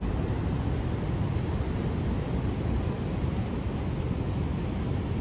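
Steady roar of the Horseshoe Falls at Niagara: a continuous rushing of water with a deep rumble underneath. It dips for an instant just after the start.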